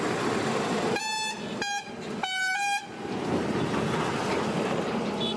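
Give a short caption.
A knife shaving and slicing layers of rubber off a piece of old tyre, a continuous rough scraping.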